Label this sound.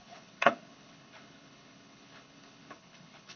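turntable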